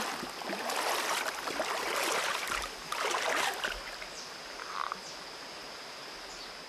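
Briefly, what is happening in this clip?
Shallow rocky mountain stream flowing steadily.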